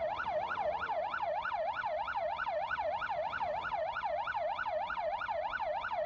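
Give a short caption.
Emergency vehicle siren on a fast yelp.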